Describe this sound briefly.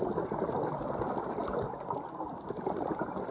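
A scuba diver breathing through a regulator underwater.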